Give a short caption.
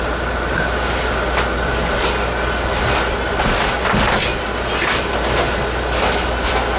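Wild turkey poults foraging.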